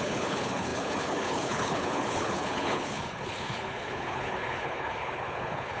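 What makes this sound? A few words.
freight train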